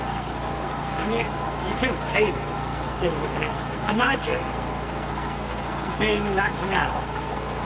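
Narrowboat's diesel engine running at a steady low drone while cruising, with faint voices coming and going over it.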